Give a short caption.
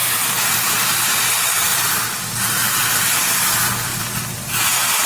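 Hot tempering oil with mustard seeds, cumin, garlic and dried red chillies poured into a plate of dal, sizzling loudly as it hits the liquid. The hiss comes in several waves that rise and fall as the pour goes on.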